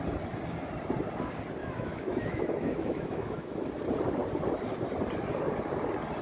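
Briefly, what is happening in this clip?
Road noise from heavy trucks, with wind on the microphone.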